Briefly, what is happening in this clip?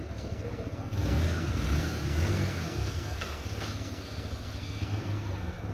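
TVS Raider 125's single-cylinder engine idling, with the throttle blipped several times so the revs rise and fall back.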